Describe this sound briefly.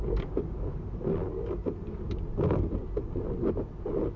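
Car interior on the move: a steady low rumble of road and engine noise, with gusty wind buffeting the vehicle and irregular short knocks throughout, as strong storm winds arrive near a tornado.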